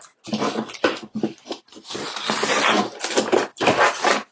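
Clear plastic parts bags crinkling and rustling in irregular bursts as they are handled.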